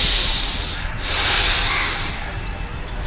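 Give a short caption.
Three long breaths drawn in and let out through the nose, heard close on a clip-on microphone: the slow, deliberate breathing of a man stretching up into tadasana (mountain pose).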